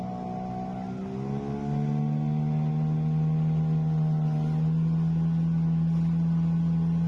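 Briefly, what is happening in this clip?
Boat motor throttling up.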